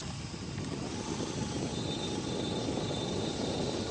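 Motorcycle riding along a rough, muddy dirt road: a steady low rumble of the engine mixed with wind buffeting the microphone.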